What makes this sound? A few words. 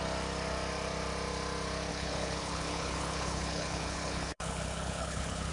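log splitter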